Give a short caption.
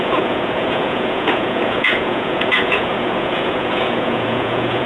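Domestic cat chirping and chattering at birds she is watching, her "bird voice": many short chirps, often in quick runs of two to four.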